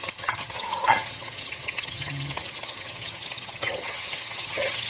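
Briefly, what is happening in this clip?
Sliced bitter gourd frying in hot ghee in a metal karahi, sizzling steadily while a spatula stirs it and scrapes against the pan in many short strokes.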